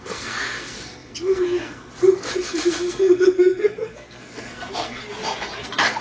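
A person laughing, in a run of short pulses lasting about two and a half seconds, starting about a second in.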